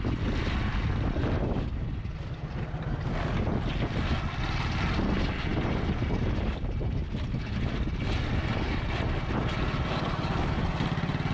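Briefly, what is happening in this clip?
Wind buffeting the microphone: a loud, steady rushing rumble.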